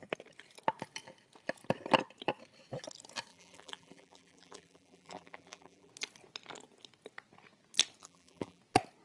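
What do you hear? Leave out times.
Close-miked biting and chewing of Turkestan wafer slabs: irregular sharp, crisp crunches throughout, with quieter chewing between them.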